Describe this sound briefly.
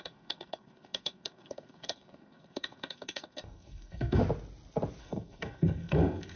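Kitchen sink sounds: tap water running in short spells and dripping, with dishes and utensils knocking and clattering, and several louder knocks.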